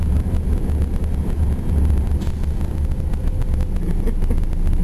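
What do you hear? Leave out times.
Inside a Gillig transit bus under way with its HVAC off: the engine and drivetrain run with steady road rumble, heavy in the low end.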